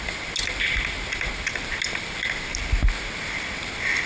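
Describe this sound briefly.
Handling noises from hands working a wet clear paint-protection film onto a car's side-mirror housing.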